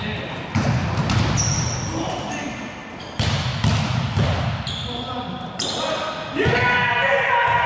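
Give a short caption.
A basketball bouncing on a gym court with sneakers squeaking, echoing in a large hall.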